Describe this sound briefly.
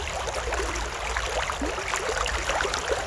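Shallow stream running steadily over and between concrete stepping stones, a continuous babble of small trickles, with a faint low rumble underneath.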